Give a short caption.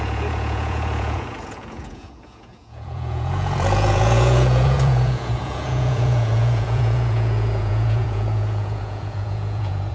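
12-valve Cummins diesel running through a hood stack, revving as the truck pulls away.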